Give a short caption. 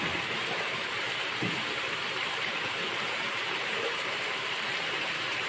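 Chicken pieces frying in oil and masala in a steel kadai, a steady sizzle.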